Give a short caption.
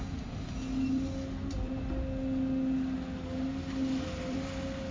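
Volvo 220 excavator working, heard from inside its cab: the engine and hydraulics run steadily under load as the bucket digs and lifts a load of mud.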